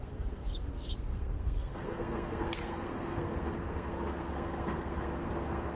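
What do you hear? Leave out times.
Street ambience at a crash scene: a low rumble with a few short high chirps.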